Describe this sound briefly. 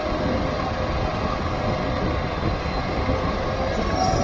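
Traxxas Stampede 4x4 RC truck driving on asphalt, heard from a camera riding on it.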